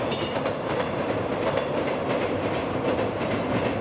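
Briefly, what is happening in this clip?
A long container freight train rolling past, its wagon wheels clattering over rail joints in a steady, continuous rumble.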